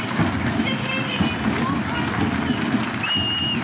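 Outdoor crowd noise from a stadium parade: a dense, steady babble of many voices, with a brief high steady tone near the end.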